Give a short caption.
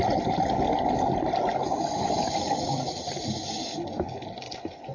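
Scuba diver breathing through a regulator underwater: a short hiss on each inhale.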